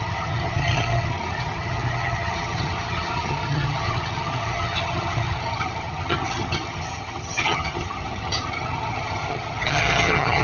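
Swaraj 744 tractor's three-cylinder diesel engine running steadily as it pulls a trailer heavily loaded with sugar cane, with the engine noise surging louder near the end.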